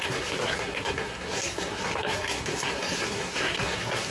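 A person chewing fresh parsley close to the microphone: quiet, irregular mouth clicks and smacks.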